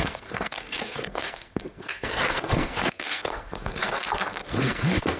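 Cardboard shipping box being folded and handled, with irregular crinkling and scraping of cardboard and packing.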